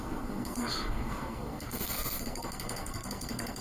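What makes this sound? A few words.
computer mouse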